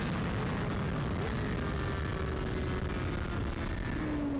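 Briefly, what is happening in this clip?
BMW S1000RR sport bike's engine at speed, heard from the onboard camera under heavy wind rush.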